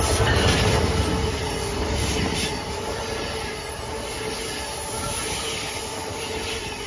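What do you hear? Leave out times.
Amtrak Acela Express high-speed trainset approaching and passing at speed.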